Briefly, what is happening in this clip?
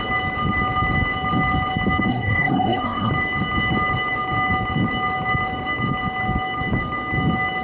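Dutch railway level crossing warning bells ringing steadily while the barriers lower, signalling an approaching train. Heavy gusts of wind and rain buffet the microphone underneath.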